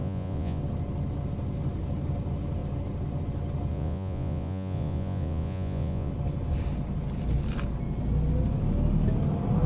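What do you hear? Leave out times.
Interior sound of a MAN Lion's City G articulated city bus: the diesel idles steadily at a stop.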